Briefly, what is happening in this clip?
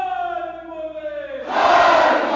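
A large group of cadets chanting a military marching cadence in unison, loud shouted lines with short breaks between them.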